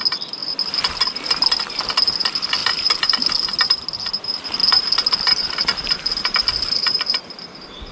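Spinning reel being cranked to bring in a hooked trout: a fast, uneven ticking from the reel, pausing briefly about seven seconds in. A steady high insect chirring runs underneath.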